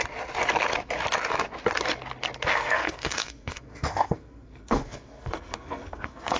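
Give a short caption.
Plastic wrapping crinkling and tearing in irregular bursts with sharp clicks, as a sealed sports trading card box and its packs are opened by hand.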